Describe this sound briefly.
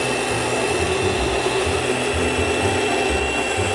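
Gemini Taurus 3 ring saw running, its ring blade grinding through glass as the piece is fed against it: a steady motor and grinding noise with a thin high whine.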